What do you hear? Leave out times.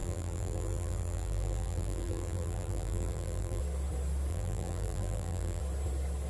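Boat engine running with a steady low drone while the boat is under way.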